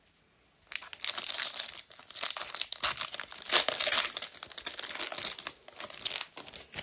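A foil Topps Chrome trading-card pack being torn open and crinkled in the hands. The crackling starts about half a second in and goes on in quick irregular rustles.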